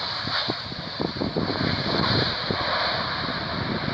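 Gusty wind buffeting the microphone: irregular low thumps from about a second in, over a steady rushing noise.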